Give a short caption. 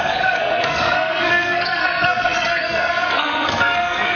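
Live basketball game in a gym: a ball bouncing on the floor amid continuous shouting and chatter from players and crowd.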